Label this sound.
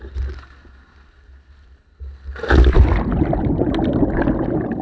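water splash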